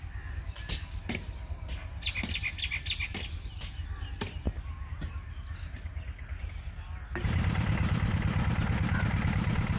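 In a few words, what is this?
hoe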